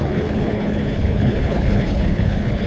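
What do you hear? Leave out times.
Kawasaki ZXR400 inline-four engine running at steady revs on the move, under a heavy rush of wind and road noise.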